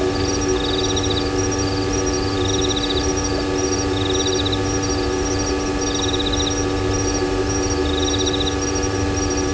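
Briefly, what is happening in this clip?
Night insects calling.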